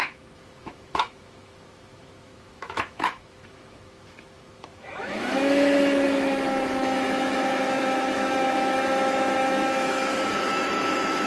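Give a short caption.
A few sharp clicks.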